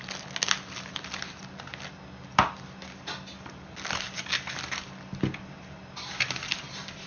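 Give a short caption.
Fruit and dishes being handled on a table: a string of irregular knocks and clatters from plastic fruit containers and a plate being set down, with some crinkling of plastic, over a steady low hum.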